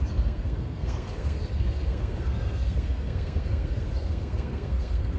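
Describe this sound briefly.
Freight train of tank cars rolling past: a steady low rumble of wheels on rail with a few faint, irregular clicks.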